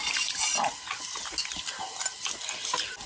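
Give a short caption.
Spoon or fork clinking and scraping against a plate while eating, in irregular small clicks throughout.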